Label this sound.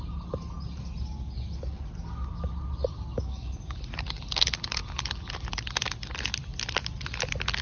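animal calls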